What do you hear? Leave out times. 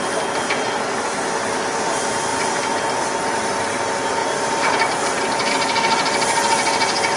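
Steam traction engine belt-driving a saw bench. The blade whines through a log, its pitch sagging slowly under load.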